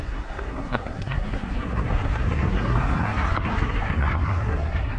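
Riding noise of a mountain bike: wind buffeting the camera microphone in a steady low rumble, with tyre noise and scattered clicks and rattles from the bike.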